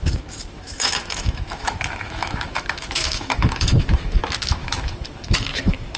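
Hard plastic pieces of broken-open Zuru Smashers toy balls clicking and rattling as they are handled on a plastic table, with a dull thump about three and a half seconds in.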